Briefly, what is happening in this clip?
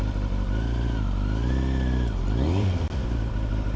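Motorcycle engine running on a test ride.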